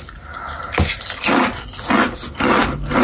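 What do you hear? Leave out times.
Close-up crunching and chewing of thick, kettle-style Lay's Crunch Tators potato chips.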